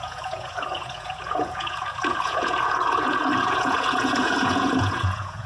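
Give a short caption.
1965 American Standard Cadet toilet flushing strongly, with water swirling down the bowl. A short click starts it.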